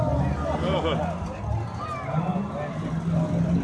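Demolition derby cars' engines running together as a steady low drone, under the chatter of nearby spectators' voices.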